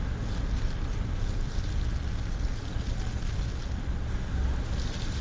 Malbork, Poland, at the fountain
13 August 2014